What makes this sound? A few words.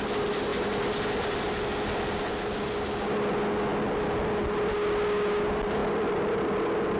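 MIG welder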